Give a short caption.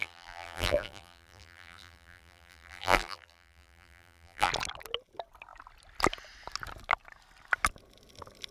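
Water sloshing and gurgling around a camera moving from the sea surface to underwater, with irregular sharp clicks and knocks.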